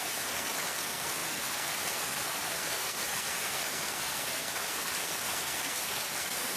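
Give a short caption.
Steady rushing noise, even across low and high pitches.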